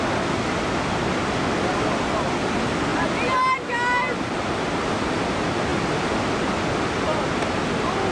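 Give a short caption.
Steady rushing roar of the big whitewater rapid at Lava Falls on the Colorado River. Faint short calls rise above it a few times.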